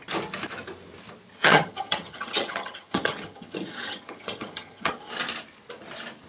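Draw knife shaving a wooden shingle clamped in a shave horse: a series of short scraping strokes, roughly one or two a second, with one sharp knock about one and a half seconds in.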